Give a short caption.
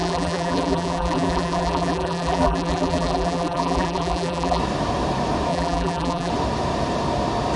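Steady mechanical drone of workshop machinery: an even hum with a faint steady whine.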